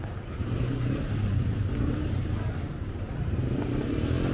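Street traffic: engines of motor vehicles running and passing. Near the end one engine note rises and falls as it goes by.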